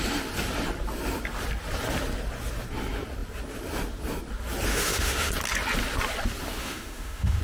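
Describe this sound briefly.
Footsteps and knocks on bare wooden attic floorboards, with camera handling noise and rustling.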